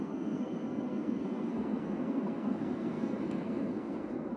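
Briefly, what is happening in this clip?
City trams running on street tracks.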